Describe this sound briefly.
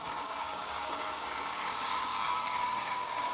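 A 1974 Märklin gauge 1 BR 80 model steam locomotive running on its track, its electric motor and gearing giving a steady whirring whine.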